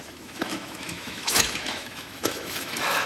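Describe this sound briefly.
A man panting and gasping, with scuffs and rustles of clothing and gravel as his leg and shoe are handled.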